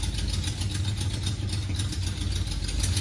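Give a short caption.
Dump truck engine running steadily while the truck dumps a load of firewood logs out of its bed.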